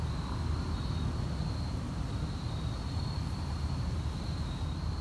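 Insects trilling steadily in one high, unbroken tone over a low steady rumble, with no club strike.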